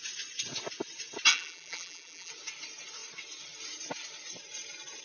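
Hot oil sizzling in a small pan of fried spices as pieces of boiled potato are crumbled into it by hand, with a few light knocks and one sharp clink a little under one and a half seconds in.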